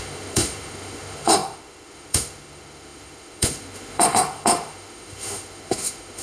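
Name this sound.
garlic crushing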